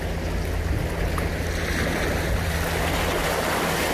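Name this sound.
ocean waves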